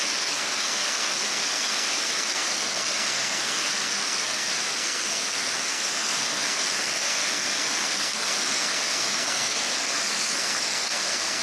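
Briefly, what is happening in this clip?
Heavy typhoon rain pouring steadily onto flooded ground and standing water, a dense, even hiss with no let-up.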